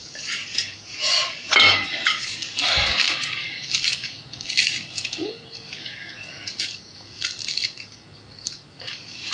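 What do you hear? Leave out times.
Charred skin being picked and peeled off fire-roasted eggplants by hand in a steel bowl: short crackling, rustling bursts, with a few light knocks.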